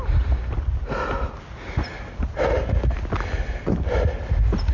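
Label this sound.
footsteps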